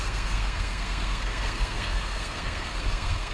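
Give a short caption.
Go-kart engine running under throttle with a constant low rumble, its pitch rising and falling through the corners.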